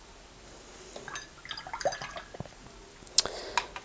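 Paintbrush being rinsed in water and tapped against the jar and palette: light watery ticks and small clicks, with one sharper click about three and a half seconds in.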